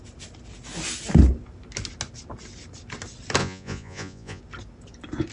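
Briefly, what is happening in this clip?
Salt pouring briefly from a salt canister.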